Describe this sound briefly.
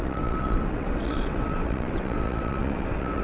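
A vehicle's reversing alarm beeping over and over at one pitch, over a steady low engine hum, with a few sharp clicks.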